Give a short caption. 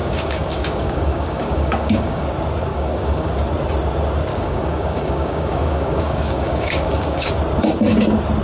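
Garlic cloves being peeled by hand in the kitchen.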